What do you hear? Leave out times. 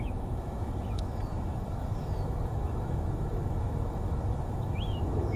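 Still lakeside ambience: a steady low rumble.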